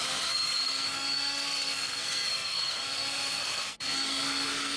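Electric mixer grinder running at full speed with a steady high whine as it grinds a wet spice paste in its steel jar. It cuts out for a moment about three and a half seconds in, then picks straight back up.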